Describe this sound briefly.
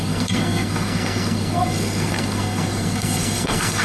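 Small plastic clicks and knocks as the cable connectors of an RGB PC case fan are handled and pushed together, scattered and irregular.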